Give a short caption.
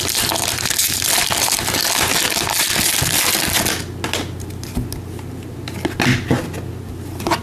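Foil wrappers of Panini Prizm football card packs being torn open and crinkled: three long, dense crinkling stretches, with small clicks and taps of handling in the quieter gaps between them.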